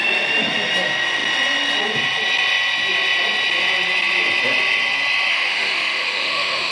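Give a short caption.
HO-scale model diesel locomotive running on the layout.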